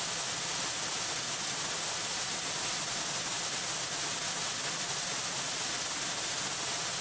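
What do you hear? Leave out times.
Steady static hiss from a live-stream camera microphone, unchanging, with no bird calls or other events.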